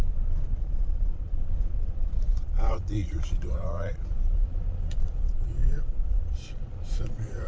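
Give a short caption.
Low road and engine rumble inside a moving car's cabin.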